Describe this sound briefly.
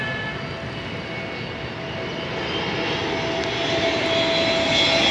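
Airbus A321neo jet airliner with CFM LEAP-1A engines passing low overhead on approach to land.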